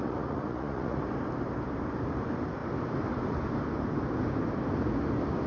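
Steady rumble of sea surf washing on a stony shore.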